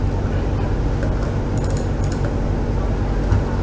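A few faint clicks of a computer mouse and keyboard, several close together about halfway through, over a steady low hum.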